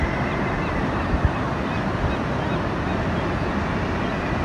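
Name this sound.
surf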